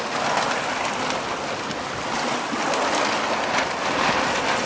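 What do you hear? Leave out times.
Steady rush of wind and water spray over choppy water.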